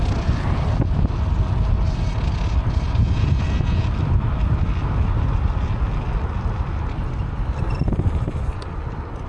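Wind buffeting the microphone while riding a KuKirin G4 electric scooter, with a steady rumble of tyres on the road.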